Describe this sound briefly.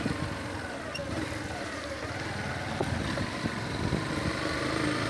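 Yamaha Factor 150's single-cylinder four-stroke engine running as the motorcycle rides slowly over a rough dirt street.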